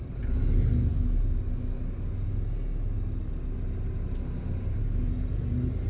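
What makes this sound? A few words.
vehicle engine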